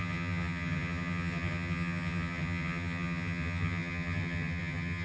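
Light aircraft's piston engine running steadily at idle, heard from inside the cockpit, with propeller and air noise over it.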